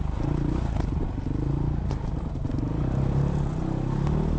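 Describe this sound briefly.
Dirt bike engine running and revving on a rough, rocky climb, its pitch rising and falling, with knocks and rattles from the bike jolting over rock.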